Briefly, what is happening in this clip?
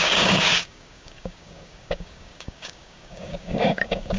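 Scraping and rushing noise heard underwater through a GoPro's waterproof housing as it brushes through river weeds, in two bursts.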